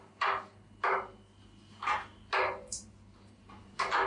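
Four short, sharp knocks and clicks of a beer line's connector being pushed and tightened onto the plastic tap of a cask.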